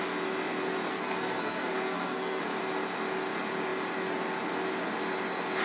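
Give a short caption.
Steady mechanical whir and hum, with a few held tones, of a paper web transport running a roll of paper through its rollers past an inkjet coder that prints continuously on the moving web.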